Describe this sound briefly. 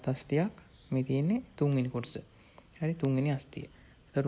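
A man talking in Sinhala, in short phrases with brief pauses, over a steady high-pitched tone in the background.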